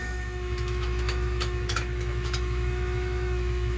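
Light, irregular metal clicks and ticks of tools and small parts being handled on a diesel engine's top end, over a steady low electrical hum.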